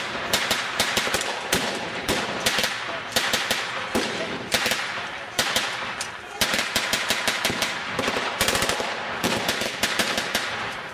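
Blank gunfire from rifles and machine guns in a staged firefight: dense, irregular shots, some in quick runs, with no let-up.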